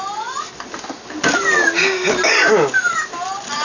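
A person coughs once, loudly, about two and a half seconds in, among several short, thin high squeals that slide up or down in pitch.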